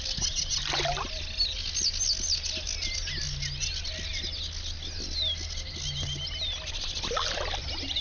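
A dawn chorus of many small birds chirping and trilling, with a sharp splash about half a second in as a beaver moves in the water. A short low note repeats about every two and a half seconds underneath.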